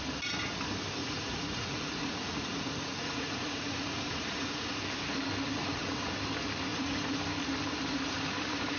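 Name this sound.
stirring pot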